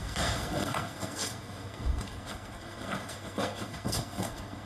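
Utility knife cutting the packing tape on a cardboard box: a few sharp scrapes and taps, the loudest about half a second in and another strong one about three and a half seconds in.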